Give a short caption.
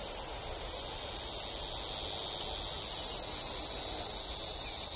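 Steady high-pitched chorus of crickets and other insects.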